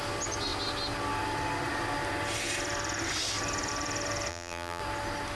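Empty covered hopper cars of a freight train rolling past: a steady low rumble of wheels on rail with a faint, even hum over it. Short high bird chirps come about a second in, and a buzzy high trill runs through the middle.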